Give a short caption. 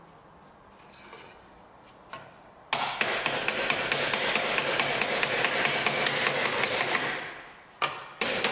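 A wooden joiner's mallet strikes a wooden block laid across a softwood bridle joint, driving the joint home.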